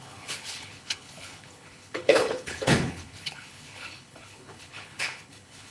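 Silicone whisk working a milk mixture in a stainless steel pot, with scattered light knocks and clatters against the pot and two louder knocks about two seconds in.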